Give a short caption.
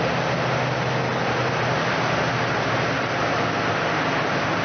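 Caterpillar 340F UHD demolition excavator's Cat C9.3 diesel engine running steadily with its hydraulics working the long-reach boom, under a steady rushing hiss.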